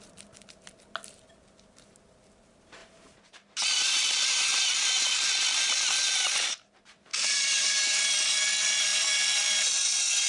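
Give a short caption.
A small electric kitchen appliance motor runs with a steady whine in three short bursts.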